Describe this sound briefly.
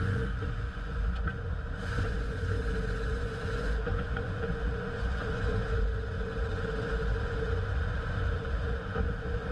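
Jeep CJ5 heard from beneath the rear axle.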